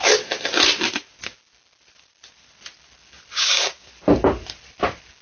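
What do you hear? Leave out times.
Paper and tissue lens wrapping rustling and crinkling as it is handled, in two short bouts.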